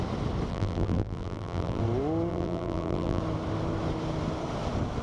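Riding noise on a Kawasaki Versys 650 as it enters a road tunnel: steady wind rush over the parallel-twin engine running at cruising speed. About one and a half seconds in, a tone glides up and then holds steady for a couple of seconds.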